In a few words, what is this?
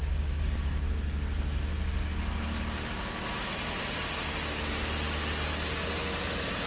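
car engine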